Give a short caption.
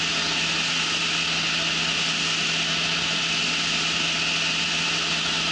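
Ultralight trike's engine running steadily in flight, a constant hum under heavy wind rush on the microphone.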